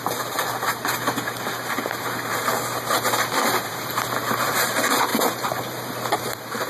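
Siamese cat clawing, biting and kicking at a toilet paper roll: irregular rustling and scratching of the paper, with a few sharp clicks.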